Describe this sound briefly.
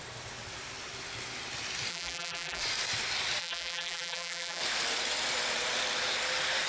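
O-scale model trains running on the layout: the steady rolling and gear-driven motor noise of the locomotives and cars.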